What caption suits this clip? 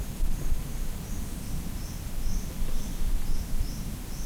Quiet Ambience (near forest area)
Recorded somewhere in Krippen, Germany - the surrounding area was very quiet and full of trees. Sometimes you can hear a bird chirping and something that seems like somebody doing some wood related activity.
quiet, field-recording, ambience